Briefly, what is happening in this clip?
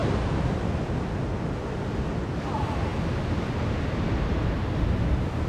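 Ocean surf washing and breaking against rocks, with wind buffeting the microphone.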